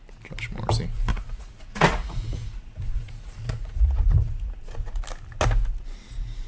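Plastic wrapping crinkling and tearing as a sealed trading-card box is unwrapped by hand, with irregular clicks and taps of the cardboard being handled. It starts about half a second in.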